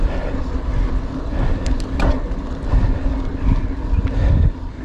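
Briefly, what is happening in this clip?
Mountain bike ridden fast over rough trail: wind rushing over the microphone and tyre rumble, with frequent knocks and rattles from the bike over bumps.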